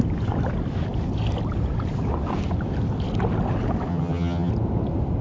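Kayak paddle strokes: water splashing and dripping off the paddle blades, over steady wind noise on the microphone.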